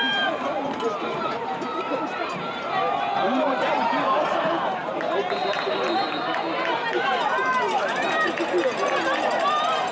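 Football crowd in the stands: many voices talking and shouting over each other, steady all through.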